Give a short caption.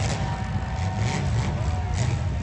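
Demolition derby cars' V8 engines revving loud and uneven, pitch rising and falling.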